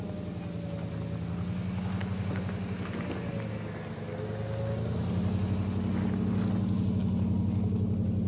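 Chevrolet Silverado pickup's engine running under light load as the truck drives up a gravel track and past, a steady low exhaust note that grows louder in the second half and drops away abruptly at the end.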